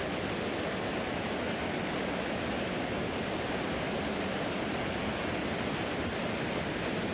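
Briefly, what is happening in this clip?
Steady, loud rush of whitewater: a river rapid pouring over a rocky ledge just ahead.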